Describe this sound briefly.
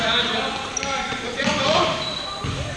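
Basketball bouncing and being dribbled on a hardwood gym floor, with overlapping shouts and chatter from players and spectators in a large gym.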